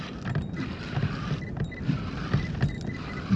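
Sea water slapping against a kayak's plastic hull, irregular low knocks in a steady noisy wash.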